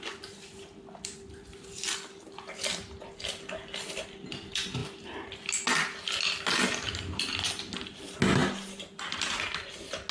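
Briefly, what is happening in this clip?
Close-up mukbang eating sounds: chewing and crunching raw cucumber and chives.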